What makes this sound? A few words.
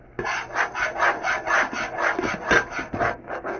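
spoon stirring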